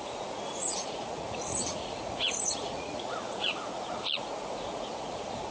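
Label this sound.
bird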